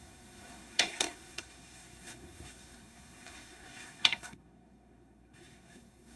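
Wooden rods of a small frame loom being handled against the wooden frame: a few sharp wooden clicks, two close together about half a second in and another past the middle, over quiet room tone.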